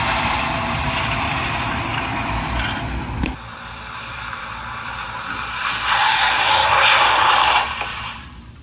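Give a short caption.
Car driving sound as a police car travels, a steady rushing noise in two stretches.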